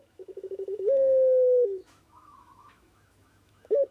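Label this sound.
dove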